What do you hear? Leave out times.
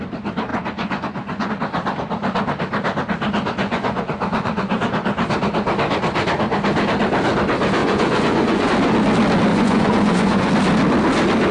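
Steam locomotive working hard at the head of a passenger train, a fast steady beat of exhaust chuffs growing louder as it draws near.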